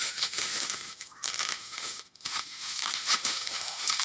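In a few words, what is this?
bubble wrap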